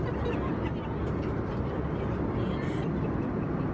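Steady cabin noise inside a passenger airliner: an even, low rush with no breaks.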